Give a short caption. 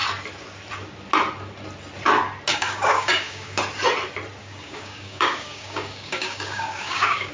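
Metal spatula scraping and knocking against a metal pan as a thick, sticky jujube pickle is stirred, in irregular strokes with sharper clanks now and then.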